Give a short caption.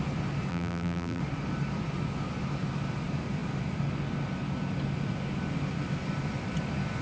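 Steady machinery drone: a low hum with a thin, even high whine above it, unchanging throughout.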